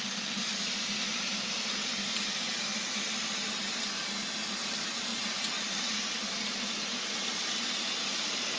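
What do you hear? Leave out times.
Neato robot vacuum cleaner running steadily, its suction fan and brush giving an even rushing hiss over a low hum.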